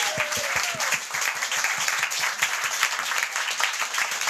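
Audience applauding, many hands clapping densely.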